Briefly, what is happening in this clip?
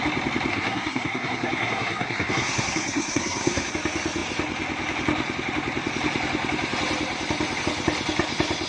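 Portable circular-saw sawmill running, its single-cylinder diesel engine chugging with rapid even pulses while the blade rips lengthwise through a coconut-palm trunk, with a steady whine from the saw.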